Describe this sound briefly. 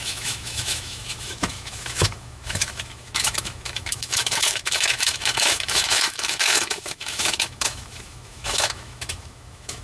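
Cardboard baseball trading cards (1992 Donruss Triple Play) flipped through by hand, each card slid off the stack and onto the back: quick, irregular scraping and flicking of card edges, coming in flurries.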